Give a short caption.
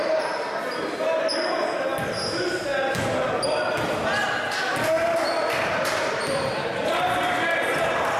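Basketball being dribbled on a hardwood gym floor during live play, with the voices of players and spectators echoing around the gym.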